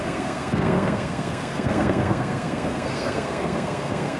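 Distant aerial fireworks booming and rumbling, with two swells about one and two seconds in, over steady wind noise on the microphone.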